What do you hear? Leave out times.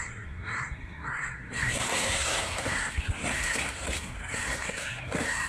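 Pond water splashing as men handle a large black carp held in a cloth.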